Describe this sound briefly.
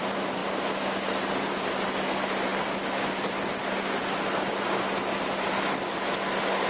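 Motorboat running at a steady speed: a constant engine hum under a steady rush of wind and water.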